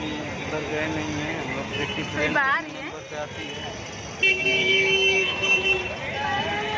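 A vehicle horn sounds once, a steady held honk of about a second and a half, starting about four and a half seconds in, over outdoor crowd chatter and traffic noise.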